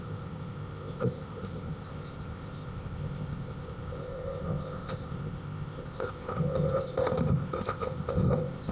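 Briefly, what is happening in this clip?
Blue tits calling inside a nest box.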